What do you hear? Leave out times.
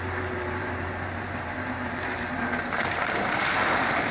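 Heavy machinery and engines running steadily.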